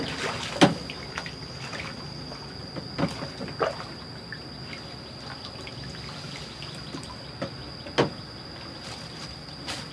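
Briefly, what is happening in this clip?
A steady, high insect drone with scattered knocks and small splashes and trickles of water as a fishing landing net is dipped and handled.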